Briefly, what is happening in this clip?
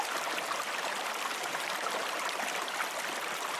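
Shallow mountain stream flowing over rocks and pebbles: a steady, even rush of water with small splashes throughout.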